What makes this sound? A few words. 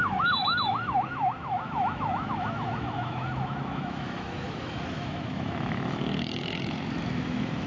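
siren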